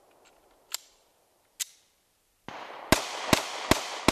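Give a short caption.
Sig Sauer P365XL 9mm pistol fired outdoors.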